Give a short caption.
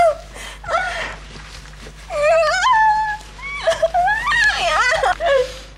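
A woman's wordless voice.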